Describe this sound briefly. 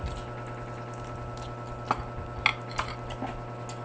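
Eating by hand.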